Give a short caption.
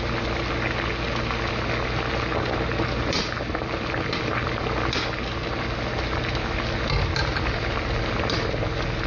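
Water at a rolling boil in a large pot, a steady bubbling hiss, with a few sharp clicks of wire tongs against the pot.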